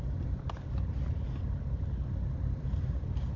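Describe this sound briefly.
Truck engine idling with a steady low rumble, left running to recharge the batteries because the inverter is low.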